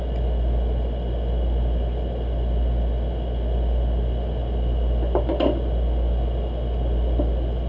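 Steady low hum of room noise while piston ring pliers work a ring onto an aluminium piston, with one brief click a little under five and a half seconds in.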